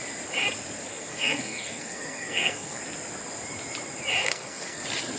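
Rainforest insects: a steady high-pitched insect drone, with short chirping calls repeating about once a second and a few faint thin whistles.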